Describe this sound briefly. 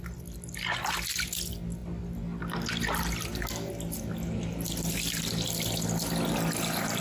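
Water poured from a plastic scoop over a wet baby monkey, splashing and dripping onto a concrete floor, with scattered small splashes throughout.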